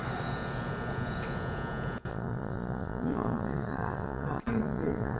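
Steady interior noise of an E233-7000 series electric commuter train car, with a cluster of steady high whining tones over a low rumble. The sound cuts out briefly twice, and voices come in over it from about halfway through.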